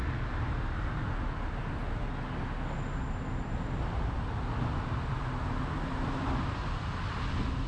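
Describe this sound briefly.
Low rumble of wind buffeting the microphone of a moving camera, mixed with road noise from travelling along a street.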